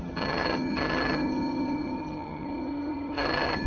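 Telephone ringing in the British double-ring pattern: two short rings close together, a pause of about two seconds, then ringing again near the end. A low steady hum runs underneath.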